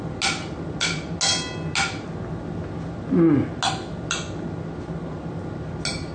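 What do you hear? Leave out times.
Metal cutlery clinking and scraping against a dinner plate while food is scooped up, about eight short sharp clinks, some ringing briefly.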